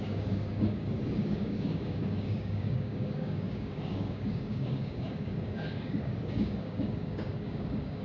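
MAX light-rail car running along the track, heard from inside the car: a steady low rumble of wheels on rails, with a few light knocks.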